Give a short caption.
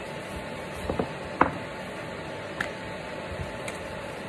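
Wooden rolling pin rolling out chapati dough on a counter, knocking against the countertop several times at irregular intervals over a steady background hiss.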